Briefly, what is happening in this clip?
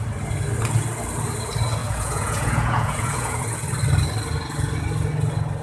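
Steady low rumble of background noise.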